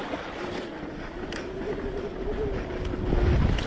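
Mountain bike ride noise with wind buffeting the microphone. A faint wavering tone runs through the middle, and a louder low rumble of wind comes in near the end.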